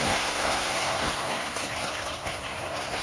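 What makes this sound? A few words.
water splash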